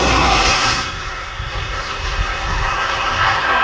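Snowmobile engine running at a steady pitch that drops and fades about a second in, then a fainter engine sound growing louder toward the end as the snowmobile comes back across the snow.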